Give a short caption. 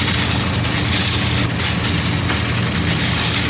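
Disposable plastic gloves crinkling and rustling as hands handle fried tofu pouches, dried seaweed sheets and soft rice filling, in scattered small rustles.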